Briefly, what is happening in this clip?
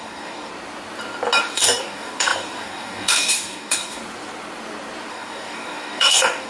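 Spoon clinking against a glass jar and bowl as sliced ginger pickle is spooned into the jar: a few clusters of ringing taps with quiet pauses between.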